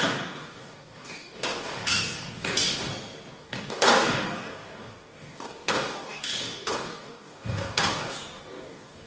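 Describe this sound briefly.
A squash rally.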